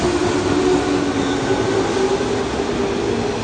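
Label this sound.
electric train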